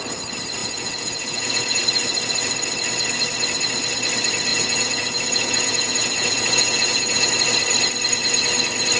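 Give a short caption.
Parting tool squealing as it parts off a stainless steel ring on a Hendey metal lathe: a piercing high-pitched squeal of several wavering tones, the harsh noise typical of parting stainless.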